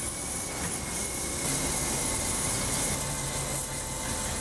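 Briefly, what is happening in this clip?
Wire drawing and ribbing machine running: a steady mechanical din with a high whine over a hiss.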